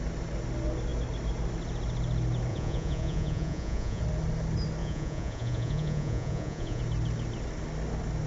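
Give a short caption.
Low, steady engine hum.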